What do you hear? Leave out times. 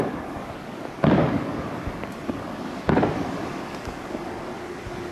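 Fireworks bursting in a series of sudden booms, each one trailing off.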